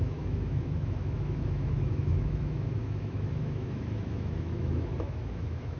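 Steady low rumble of an electric fan running.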